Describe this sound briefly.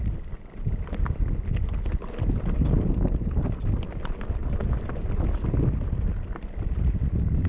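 Wind buffeting the microphone of a camera on a moving mountain bike, with a constant clatter of small rattles and knocks from the bike on rough trail.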